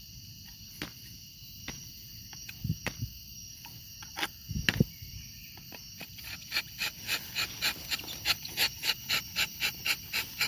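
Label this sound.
tapping knife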